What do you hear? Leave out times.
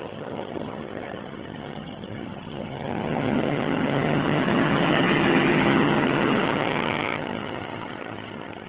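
Sea waves breaking and washing up a sandy beach.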